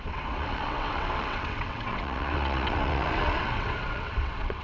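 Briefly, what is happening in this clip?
Motorcycle engine running as the bike rides along.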